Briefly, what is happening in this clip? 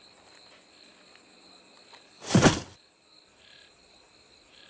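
Night insects, crickets, chirping steadily in a high pulsing trill.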